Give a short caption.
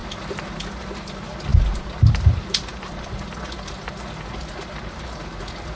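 Heavy rain falling steadily, drumming on the window glass. Three short, loud low thumps break through.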